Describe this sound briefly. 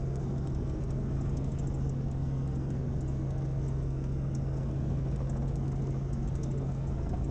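Helicopter in flight: a steady, loud drone of rotor and engine with a strong low hum.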